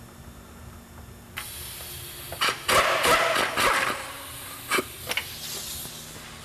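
Cordless driver with a socket on an extension running in several short bursts, the loudest cluster near the middle, backing out the bolts that hold a clutch slave cylinder to the transmission.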